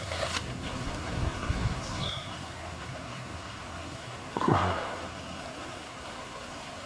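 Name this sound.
creek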